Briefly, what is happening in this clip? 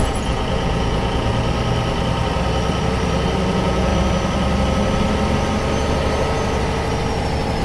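MAN NG 263 articulated bus under way, its D2866 six-cylinder diesel engine running with a low rumble that slowly grows louder.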